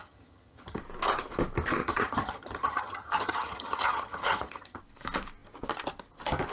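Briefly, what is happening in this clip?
Trading card packs being torn open and their wrappers crinkled, with cards handled and slid against each other, in irregular rustles and snaps.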